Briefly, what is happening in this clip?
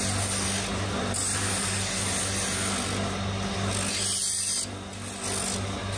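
Bench-mounted electric motor spinning an abrasive sanding drum with a steady hum. A wooden spoon is pressed against the abrasive in rasping, rubbing strokes that swell and fall.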